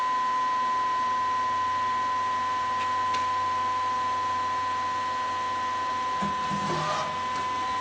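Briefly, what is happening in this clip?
Star SV-32 Swiss-type CNC lathe running, a steady machine whine over a low hum.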